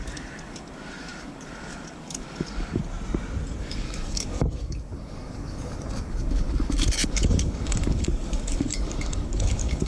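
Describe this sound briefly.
Climbing hardware on a harness, aluminium carabiners and quickdraws, clinking and jangling in many small sharp clicks as the climber moves and handles a quickdraw.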